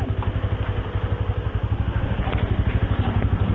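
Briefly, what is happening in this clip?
Motorcycle engine idling, a steady low pulsing run.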